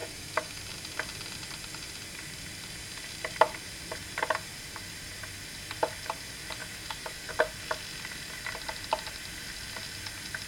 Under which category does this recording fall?
Soundscapes > Indoors